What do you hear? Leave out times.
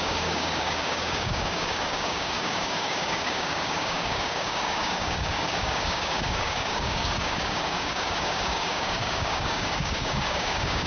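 Steady rain, an even hiss with scattered louder drops.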